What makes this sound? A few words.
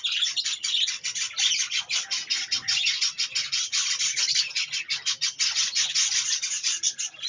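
budgerigar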